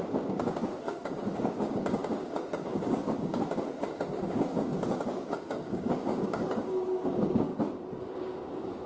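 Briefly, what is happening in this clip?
Keikyu electric train's traction inverter whining, rising slowly in pitch as the train accelerates.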